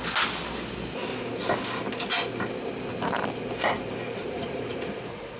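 A head of cauliflower being broken apart into florets: a handful of sharp, crisp snaps spaced about a second apart.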